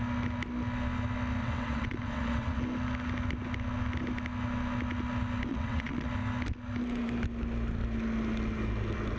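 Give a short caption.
Motorcycle engine running at steady road speed under heavy wind rush on the camera microphone. The engine note holds steady.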